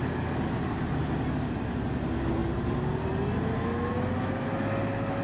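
Massey Ferguson farm tractor's diesel engine running hard under load while pulling a weight-transfer sled. A whine climbs in pitch from about two seconds in and then holds high.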